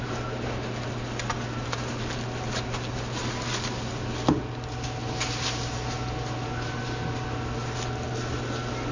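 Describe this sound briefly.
Sandwich-shop work sounds over a steady low hum: scattered light clicks and knocks of containers and utensils being handled.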